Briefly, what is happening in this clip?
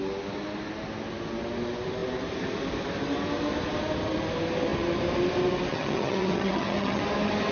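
Class 313 electric multiple unit pulling away and accelerating. Its traction motors give a whine that rises steadily in pitch, with a running rumble under it. The sound grows louder.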